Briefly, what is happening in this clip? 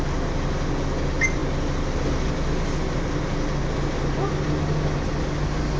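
Volvo Olympian double-decker bus running, heard from inside on the upper deck.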